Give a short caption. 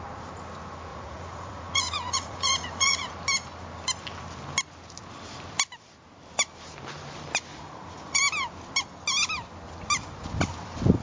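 A dog's squeaky squirrel toy squeaking as the dog chews it.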